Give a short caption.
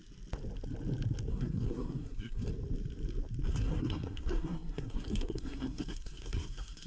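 Underwater rush and bubbling of water against a diving camera as a freediver swims quickly up from a reef cave, with scattered clicks and knocks.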